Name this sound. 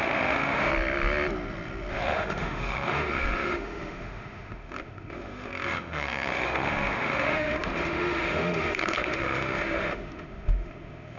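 motorcycle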